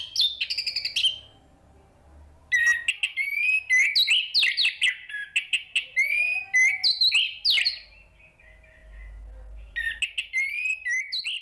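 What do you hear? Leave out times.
Orange-headed thrush (anis merah) singing: loud, rapid runs of varied whistled notes and trills, delivered in several bursts with short pauses between them.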